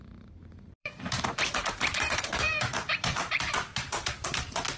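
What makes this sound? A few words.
dog pawing tablet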